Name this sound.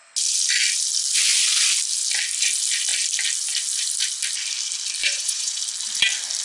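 popcorn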